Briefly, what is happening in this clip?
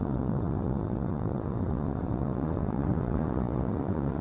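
Wind buffeting the phone's microphone: a steady, choppy low rumble. Two faint, steady high-pitched tones run underneath.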